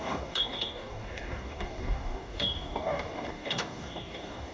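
A few sharp metallic clinks as the wind generator's metal mast pole knocks against its mounting bracket while it is being set in place, some with a brief ring.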